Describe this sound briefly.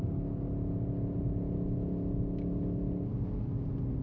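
Cabin drone of a stock Golf 7 GTD's 2.0-litre four-cylinder turbodiesel under way, over steady road and tyre noise. The engine note holds one steady pitch for long stretches and shifts to a new pitch a few times.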